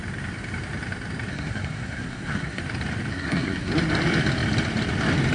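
A line of motorcycles riding slowly past at low revs, their engines running together. The engine sound grows louder about halfway through as bikes pass close by.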